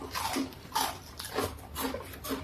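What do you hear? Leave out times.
Two people biting into and chewing chocolate bars.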